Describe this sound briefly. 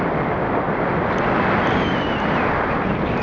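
Steady rush of airflow and wind buffeting on the microphone of an action camera riding on a Parkzone Radian RC glider in flight, with scattered faint clicks.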